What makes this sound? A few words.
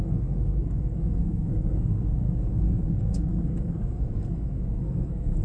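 car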